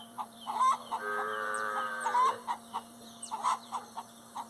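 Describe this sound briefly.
Cattle bellowing.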